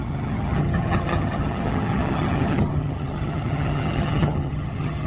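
UD Quester dump truck's diesel engine running as the tipper bed comes down and the truck pulls forward, its low rumble growing stronger about halfway through. Two sharp knocks come partway through, about two seconds apart.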